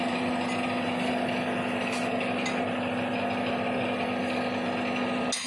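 Steady hum of workshop machinery running, a low even drone with constant noise over it. A single sharp knock sounds near the end.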